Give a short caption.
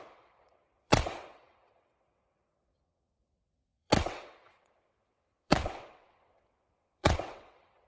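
Six shots from a Glock 34 Gen5 9mm pistol.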